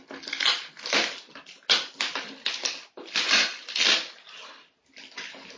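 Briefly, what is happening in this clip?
Packing tape being ripped and peeled off a taped-up plastic box, with the newspaper wrapping crinkling and tearing. It comes in irregular bursts with short pauses between them.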